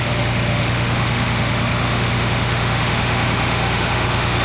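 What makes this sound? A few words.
tractor engine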